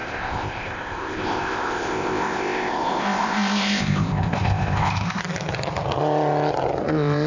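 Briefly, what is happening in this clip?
Mitsubishi Lancer Evolution IX's turbocharged four-cylinder engine racing at full throttle.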